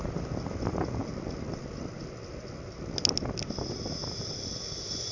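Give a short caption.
Wind buffeting and tyre noise on a bicycle-mounted camera's microphone while riding along a road.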